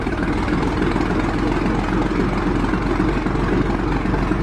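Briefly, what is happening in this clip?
Engine of a 1917 Holt 120 crawler tractor running steadily at a constant speed, held a bit fast for its new, stiff tracks.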